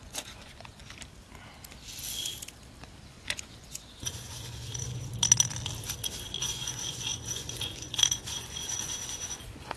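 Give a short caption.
Tiger nuts and hemp seeds dropped into and rattled around a small stainless steel bowl, which rings with the same clear metallic tone after each clatter.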